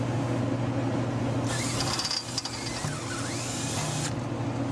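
Power drill driving a screw for about two and a half seconds, starting a little under two seconds in, its whine sliding up and down in pitch. A steady low mechanical hum runs underneath.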